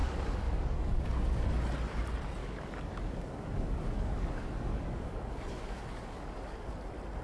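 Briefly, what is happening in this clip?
Ocean surf breaking and washing ashore, with a heavy low wind rumble on the microphone.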